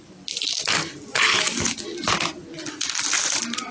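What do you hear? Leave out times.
Plastic-sleeved bindi packets crinkling in several short bursts as they are handled and laid on top of one another.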